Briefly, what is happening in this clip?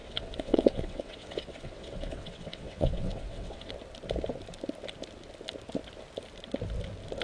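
Muffled underwater sound heard through a GoPro camera's waterproof housing: water sloshing and gurgling, with irregular low rumbles and scattered sharp clicks.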